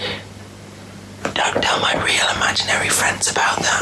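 A second and a half of near silence, then a man whispering faintly.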